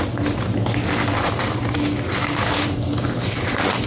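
Thin Bible pages being leafed through, rustling irregularly, over a faint steady hum.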